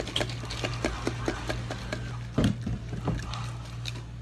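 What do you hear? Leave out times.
Ice clicking and rattling in a tall plastic cup as the drink is stirred and handled, in quick light clicks.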